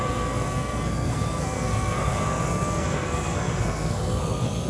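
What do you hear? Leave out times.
Holmer self-propelled sugar beet harvester at work: a steady diesel engine drone mixed with the noise of its lifting and conveying gear.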